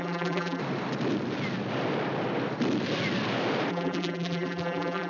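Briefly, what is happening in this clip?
Battle sound.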